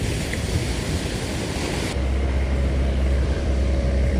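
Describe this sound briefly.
Sea surf washing onto a beach, with wind on the microphone.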